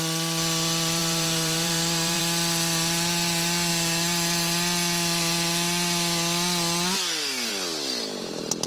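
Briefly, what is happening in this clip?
Two-stroke Echo chainsaw revved up and down a few times.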